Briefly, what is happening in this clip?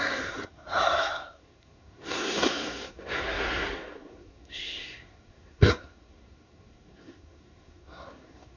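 Irregular soft rustling and handling noises as a microphone, its shock mount and the foam-lined case are picked up and moved.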